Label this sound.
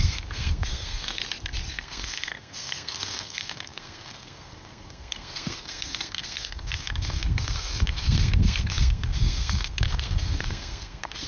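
spray can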